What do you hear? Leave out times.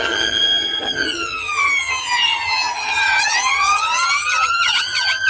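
Several police car sirens sounding at once: slow rising and falling wails overlapping one another.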